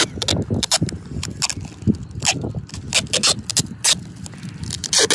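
Hand-handling noises of a sutli firecracker being wrapped and fastened onto a pineapple: a dozen or so short, sharp rustles and scratches at irregular intervals.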